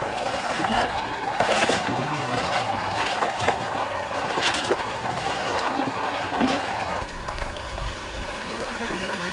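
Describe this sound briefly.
Creek water running steadily through an aluminium gold-prospecting sluice box in a shallow stream.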